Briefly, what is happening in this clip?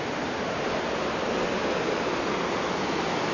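Ocean surf washing on the shore.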